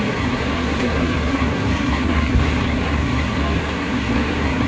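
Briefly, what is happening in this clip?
Mitsubishi Fuso Aero King double-decker bus standing with its diesel engine idling.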